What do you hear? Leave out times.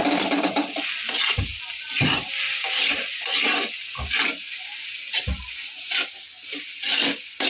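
Metal spatula scraping and knocking against a wok in quick, irregular strokes while stir-frying noodles and egg, over the sizzle of hot oil.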